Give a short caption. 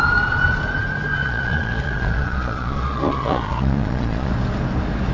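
Emergency vehicle siren wailing in slow falling sweeps.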